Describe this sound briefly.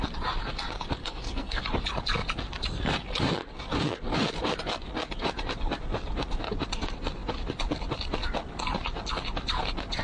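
Close-miked crunching and chewing of a crisp, crumbly puffed snack, a steady run of crackly bites and crunches.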